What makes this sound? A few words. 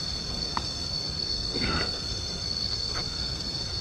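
insects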